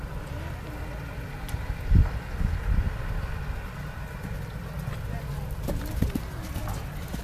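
Hoofbeats of a horse cantering on a sand arena, with a louder thump about two seconds in, over a steady low rumble.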